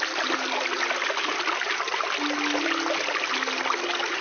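Spring water running and trickling in a small mountain brook, a steady rush. Under it, a quiet pattern of low held notes repeats about every two seconds.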